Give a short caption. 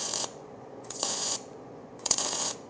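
MIG welder arc crackling in a series of tack welds on steel frame tubing.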